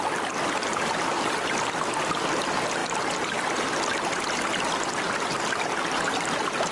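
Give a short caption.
Steady, unbroken running-water noise like a stream, the masking track of a subliminal audio.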